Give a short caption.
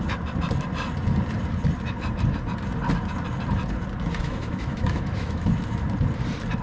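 Cat exercise wheel turning under a walking cat, its rollers rumbling and clattering steadily.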